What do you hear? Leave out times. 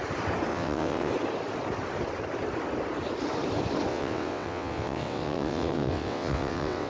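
Wind buffeting the phone's microphone over a steady rush of water where a shallow river meets the sea.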